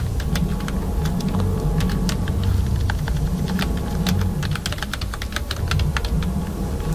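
Typing on a computer keyboard: a run of quick, irregular key clicks over a low, steady background hum.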